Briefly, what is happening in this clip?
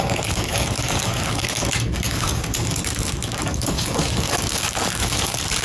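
Plastic and paper packaging being handled off to the side, crinkling and rustling in small, irregular crackles.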